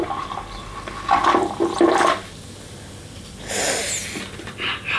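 Vinegar gurgling and sputtering as it is pushed from a syringe through tubing into a baking-soda toy volcano, with a short hiss about four seconds in.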